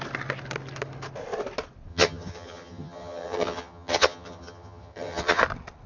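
Skateboard wheels rolling on concrete, broken by several sharp clacks of board pops, trucks striking a concrete ramp and ledge, and landings.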